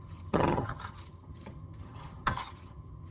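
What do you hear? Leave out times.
A metal spoon mixing a mashed potato and tuna mixture in a stainless steel bowl: scraping with scattered knocks and clicks against the bowl.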